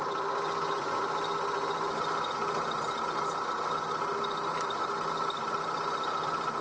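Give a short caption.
A 1938 Bridgeport M-head milling machine takes a steady cut.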